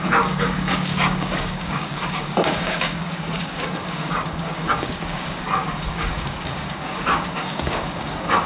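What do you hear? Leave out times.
Black Labrador retriever playing on a concrete floor: scattered light taps and clicks of claws and a hockey stick on the concrete, with short whimpers from the dog. A steady low hum runs underneath.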